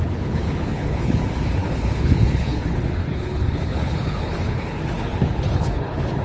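Steady low vehicle rumble with wind buffeting the microphone.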